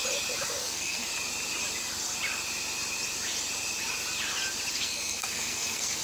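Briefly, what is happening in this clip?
Forest ambience: a steady, high insect drone with many short bird chirps and calls scattered throughout.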